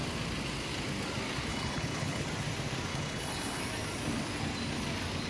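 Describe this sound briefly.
Steady low rumble of street traffic.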